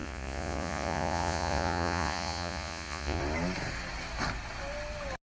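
Small motorbike engine revving in repeated rising and falling bursts over a steady low engine rumble; the sound cuts out abruptly near the end.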